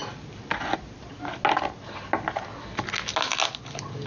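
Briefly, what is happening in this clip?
A kitchen knife knocking on a plastic cutting board as garlic cloves are cut and peeled: irregular sharp taps, single and in quick clusters.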